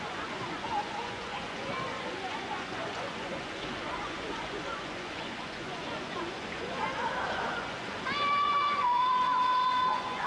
Torvet, Arendal, Norway - Water from fountain, deliveries being unloaded and children playing on the playground.
Recorded with Tascam DR-40 out of a 3rd floor office building pointing down to the square where you can hear children playing while water dances from the fountain | Andrew Smith
Agder, Norge, 2 September 2021